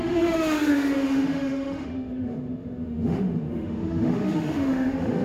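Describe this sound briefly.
Racing motorcycle engines revving on a circuit.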